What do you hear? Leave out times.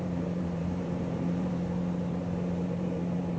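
Motorboat engine running at a steady, unchanging speed, a constant low drone over the rush of river water past the hull.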